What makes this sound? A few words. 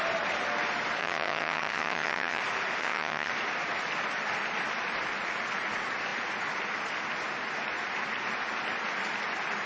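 crowd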